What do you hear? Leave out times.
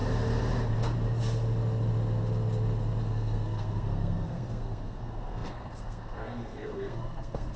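Mercedes truck's diesel engine heard from inside the cab, pulling away through the gears: the engine note climbs and drops at each of two gear changes.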